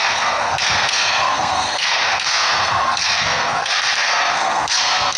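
Multi-shot fireworks cake firing shot after shot, about two a second, each a sharp launch followed by a hissing tail as it climbs.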